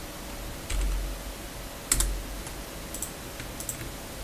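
A handful of sharp, scattered clicks from a computer mouse and keyboard, as vertices are selected and a merge is made in a 3D modelling program.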